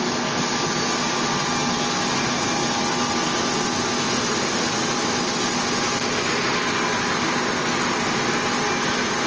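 Automatic ceramic plate glazing machine running: steady mechanical noise from its motors and conveyor, with a few steady hum tones held through it.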